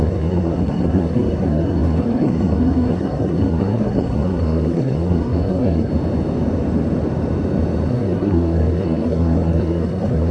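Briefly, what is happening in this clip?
Steady jet cabin noise inside an Embraer ERJ-145: the hum of the rear-mounted Rolls-Royce AE 3007 turbofans blended with a rush of air.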